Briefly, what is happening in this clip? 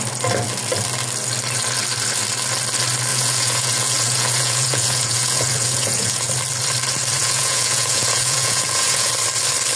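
Almonds and raisins frying in oil in an aluminium pot: a steady sizzle that grows gradually louder, with a wooden spoon stirring and scraping against the pot.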